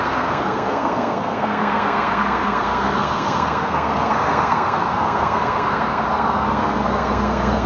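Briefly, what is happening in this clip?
Road traffic going past: cars and lorries drive by one after another, the tyre and engine noise swelling and fading with each.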